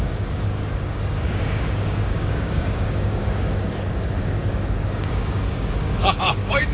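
Steady road and engine noise inside a motorhome's cab cruising at motorway speed, a low drone. A man's voice starts about six seconds in.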